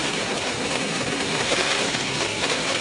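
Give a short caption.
Honda CBR954RR's inline-four engine running at speed, its pitch rising and falling with throttle and gear changes, heard under heavy wind rush on the onboard microphone.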